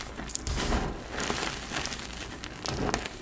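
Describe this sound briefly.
Blocks of dyed gym chalk crunching and crumbling: a dense, continuous run of crisp crackles with a few sharper snaps.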